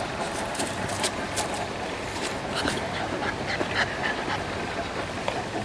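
Moscow Watchdog puppy sniffing and rustling about in dry leaf litter: faint, with many small crackles.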